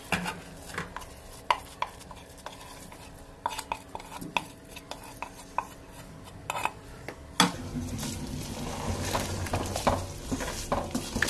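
A wooden spatula scraping and knocking against metal pots as cooked rice is scooped from one vessel into a pot of dal and vegetables and stirred in: a run of irregular sharp knocks and scrapes.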